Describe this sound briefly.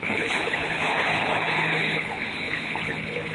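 Shallow creek water running and trickling around a gravel sifter screen, with a few faint clicks of pebbles and a low steady hum underneath.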